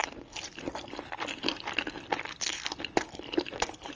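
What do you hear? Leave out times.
Close-miked crunching and chewing of crispy breaded fried chicken coated in sauce, a dense, irregular crackle of bites and chews without pause.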